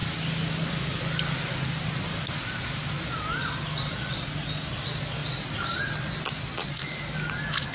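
Outdoor ambience: a steady low hum under faint, short wavering chirps that recur every second or two, with a few sharp clicks about six and a half seconds in and again near the end.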